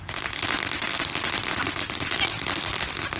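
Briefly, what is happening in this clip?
Ground firework crackling.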